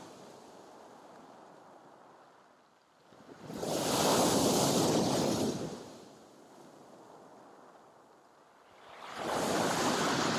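Sea surf breaking on a pebble shore and against a concrete pier footing. Two loud crashing surges, one about three and a half seconds in and one near the end, with quieter washing of water between them.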